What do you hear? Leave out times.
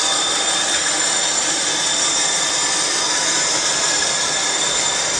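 Small camera drone's propellers whirring steadily as it hovers, a constant hiss with a high whine in it.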